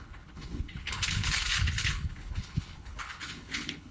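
Window tint film rustling and rubbing as it is handled and smoothed by hand against car door glass, in noisy bursts: a longer spell about a second in and shorter ones near the end.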